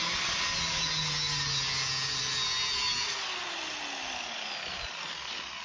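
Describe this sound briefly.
Angle grinder with a thin cut-off wheel cutting through a flat steel bar, a loud hissing screech with the motor's pitch dipping and recovering as the wheel bites.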